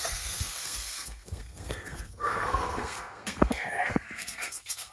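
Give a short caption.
Spray bottle misting the air.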